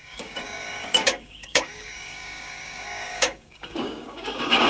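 A few sharp metallic clicks, then about 4.7 s in a tank engine starts up with a loud, steady noise. It only sputters and does not get the tank moving.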